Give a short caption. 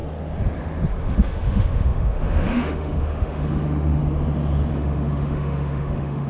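Steady low hum of an engine running.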